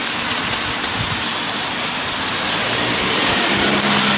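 Steady wind rush on the microphone of a moving bicycle rider; about three and a half seconds in, a motor vehicle's engine hum comes in and grows louder.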